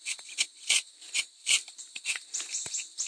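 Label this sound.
tapping knife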